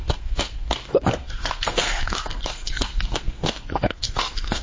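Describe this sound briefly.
Ice being bitten and chewed close to the microphone.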